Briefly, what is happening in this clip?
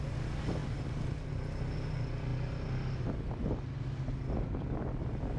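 ATV engine running under way: a steady low drone whose pitch shifts a little as the throttle changes, with occasional knocks.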